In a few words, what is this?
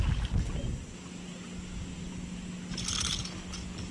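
boat deck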